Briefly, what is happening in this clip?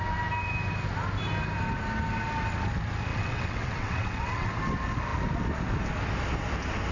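Busy road traffic heard from a moving vehicle: a steady rush of engines, tyres and wind on the microphone.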